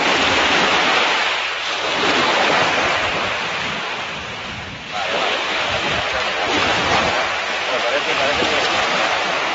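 Sea waves breaking and washing up a beach: one surge builds to a peak about half a second in and fades, and a second surge rises about five seconds in and runs on, with a little wind on the microphone.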